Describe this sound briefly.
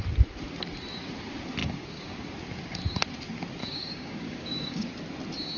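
Pebbles and dry stems clicking and rustling under a hand on a wet stony riverbank, over a steady hiss, with faint short high chirps.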